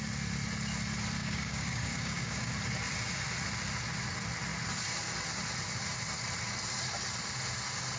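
Wet lote fish sizzling as it goes into hot oil and masala in a steel wok: a steady frying hiss over a low hum.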